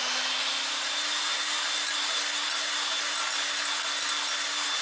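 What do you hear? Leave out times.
A few light knocks.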